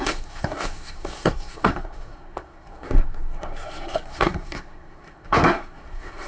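Plastic shrink wrap torn and crinkled off a cardboard trading-card box, then the box handled and its lid opened: an irregular run of crackles, rustles and sharp clicks, the loudest rustle about five and a half seconds in.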